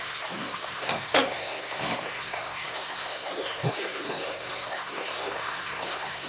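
Steady trickle and splash of water running over the rocks of a small garden waterfall, with a single light knock about one and a half seconds in.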